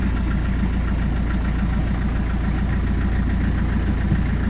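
Narrowboat's Beta Marine diesel engine running steadily at tick-over, about 800 rpm.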